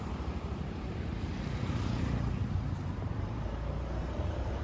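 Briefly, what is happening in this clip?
Road noise from a vehicle travelling along a street: a loud, steady low rumble of engine, tyres and wind on the microphone, with traffic around it.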